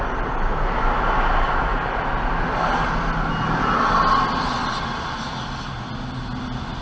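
Car driving in traffic, heard from inside through a dash camera: a steady rush of road and engine noise that quietens a little about five seconds in.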